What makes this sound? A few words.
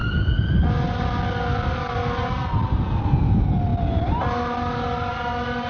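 fire engine siren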